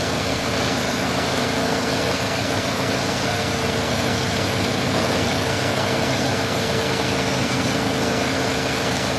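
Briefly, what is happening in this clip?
WY-3A mattress border tape sewing machine running steadily, its Kansai chain-stitch sewing head stitching quilted border tape as it is drawn through: a continuous, even mechanical whir.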